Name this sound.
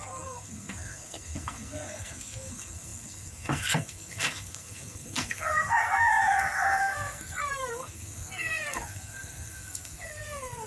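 rooster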